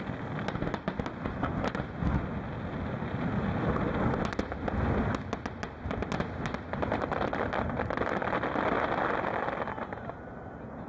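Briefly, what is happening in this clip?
Aerial fireworks shells going off in rapid succession: a continuous deep rumble of booms packed with sharp cracking reports.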